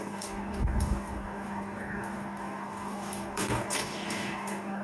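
Small clicks and taps of pens being handled on a desk, with faint pen scratching on paper, over a low steady hum. A sharp clack sounds about three and a half seconds in.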